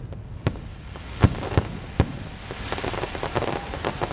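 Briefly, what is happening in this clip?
Fireworks display.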